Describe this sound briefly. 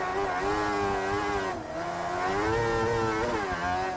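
Speedcar Xtreme race car's high-revving engine heard from inside the cockpit, pulling hard and revving up and down through the gears.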